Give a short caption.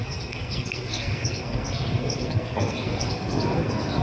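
Small birds chirping again and again, short high notes, over a steady low rumble.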